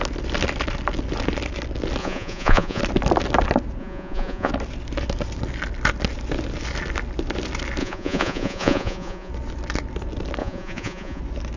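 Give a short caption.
Hands crushing and crumbling chunks of compressed coloured powder: irregular soft crunching and crackling, with a few sharper snaps as pieces break apart.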